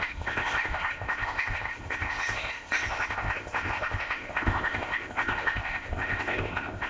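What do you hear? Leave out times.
A long freight train of tank and covered wagons rolling past close by. The wheels click over the rail joints at a steady rhythm above a continuous rumble, with a thin high ringing tone.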